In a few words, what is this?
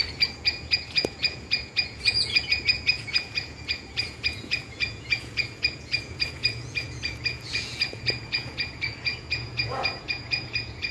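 animal call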